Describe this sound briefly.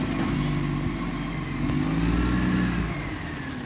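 A truck engine running.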